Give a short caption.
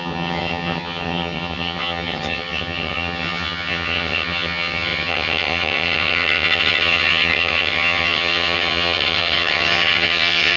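GWR tender steam locomotive working a passenger train as it approaches.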